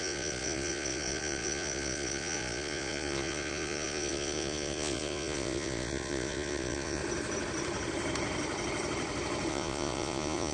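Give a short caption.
An engine idling steadily, an even low drone that does not change.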